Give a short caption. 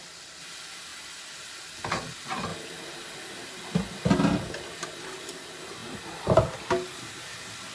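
Kitchen faucet running steadily into a stainless steel sink during dishwashing.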